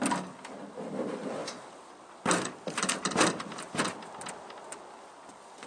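A small aluminium skiff being handled on a wooden dock, with hollow metal knocks and scraping. A few sharp knocks come first, then a scrape, then a quick run of loud knocks and clatters about two seconds in, fading to quieter ticks.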